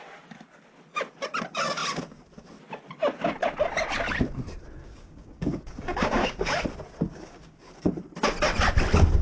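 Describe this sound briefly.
White foam packing blocks being pulled and shifted out of a shipping box, squeaking and scraping in several irregular bursts as the foam rubs against itself and the cardboard.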